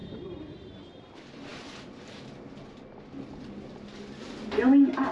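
Low, steady background noise with a brief voice sound a little after four and a half seconds in.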